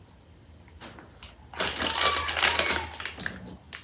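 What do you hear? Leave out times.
A small plastic snack wrapper being torn open and crinkled by hand.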